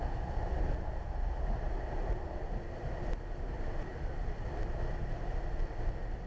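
Running noise of a Metrolink commuter train heard inside a passenger car while it travels at speed: a steady low rumble.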